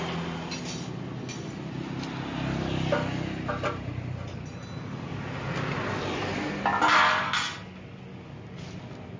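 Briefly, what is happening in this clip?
Motor vehicles passing close by, their engine and tyre noise swelling and fading several times. A few sharp metal clinks come through, as from a wrench working on the saw's bolts.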